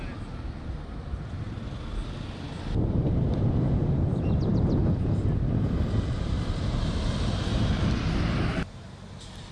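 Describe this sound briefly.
Road traffic: minibuses, a bus and a lorry driving past on a tarmac road, engines running and tyres on the road.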